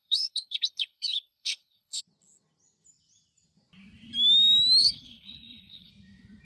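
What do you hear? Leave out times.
Female Oriental magpie-robin calling.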